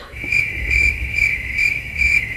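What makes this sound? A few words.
cricket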